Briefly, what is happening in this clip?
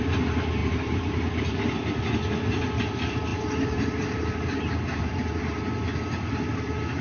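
CSR-built diesel-electric locomotive 5119 hauling a train of loaded crude-oil tank wagons.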